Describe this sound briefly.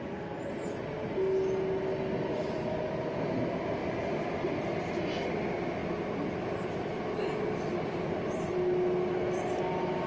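C751C metro train pulling away and accelerating, heard from inside the car.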